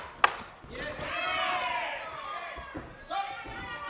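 Two sharp smacks of kickboxing strikes landing, about half a second apart, followed by loud shouting from ringside.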